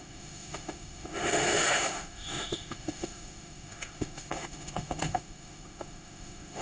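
Hard, dry coconut shell halves clicking and knocking against each other and on a rubber-topped table as they are handled and fitted together, with a few sharp taps about four and a half seconds in. A short soft rushing noise comes about one and a half seconds in.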